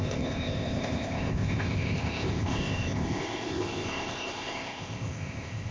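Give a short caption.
Ride-on electric toy cars driving on asphalt: hard plastic wheels rumbling over the road with the thin whine of their small electric motors.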